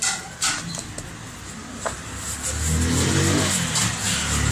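A few light taps of hands pressing pizza dough out on a floured stone counter. From about two and a half seconds in, a passing motor vehicle's engine drowns them out, swelling twice and growing loudest near the end.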